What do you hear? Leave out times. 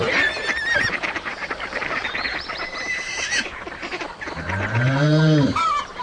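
Ducks quacking and geese honking, mixed with short squeaks and chirps.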